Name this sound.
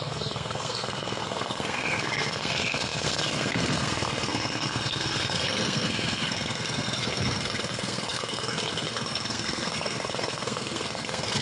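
outboard motor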